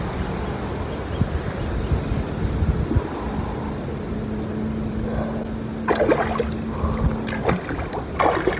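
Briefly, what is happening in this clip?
Water splashing and sloshing in a shallow inflatable pool, churned by a person's hands and legs.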